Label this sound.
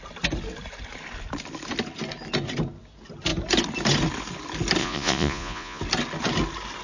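water pump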